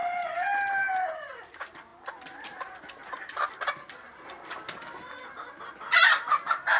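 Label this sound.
chickens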